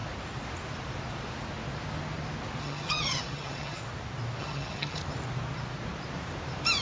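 Yellow-bellied sapsucker giving its mewing, cat-like call twice, each call short and about four seconds apart.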